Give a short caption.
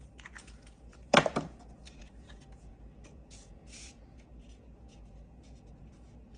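Paper-crafting handling sounds: cardstock being picked up and laid down.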